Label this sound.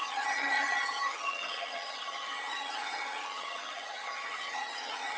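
heat gun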